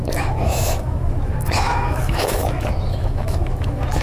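Close-miked chewing of a mouthful of rice and curry: wet mouth and chewing sounds, with a few louder moments about half a second, under two and about two and a half seconds in.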